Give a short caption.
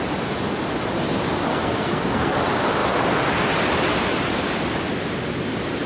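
Ocean surf.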